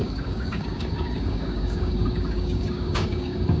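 Water trickling and dripping from a PVC drip-irrigation pipe into grow bags as the just-started water pump fills the line, over a faint steady hum. One short click comes about three seconds in.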